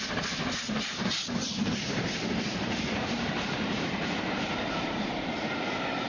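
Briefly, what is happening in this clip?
LMS Black 5 two-cylinder 4-6-0 steam locomotive working hard up a bank.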